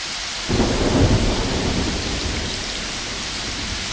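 Rumble of thunder rolling in suddenly about a second in and slowly dying away, over a steady hiss of rain.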